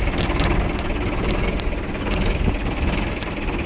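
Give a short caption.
Mahindra 595 DI tractor's 50 hp diesel engine running steadily.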